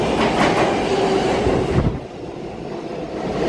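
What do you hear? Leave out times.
New York City subway 7 train, R188 cars, moving along the platform: steady rumble and rail noise.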